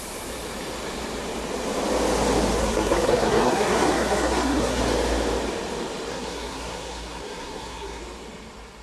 passing trains, Vienna
trains passing in central Vienna